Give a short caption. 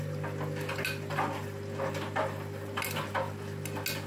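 Front-loading washing machine tumbling a load of backpacks in water on the main wash: a steady motor hum, water sloshing, and the backpacks' hard parts clicking and clattering against the drum.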